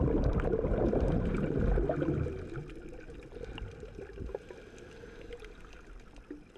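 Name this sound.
ocean waves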